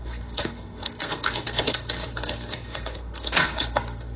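A deck of Angel Answers oracle cards being shuffled by hand: a quick, irregular run of card clicks and flicks, with one louder snap about three and a half seconds in.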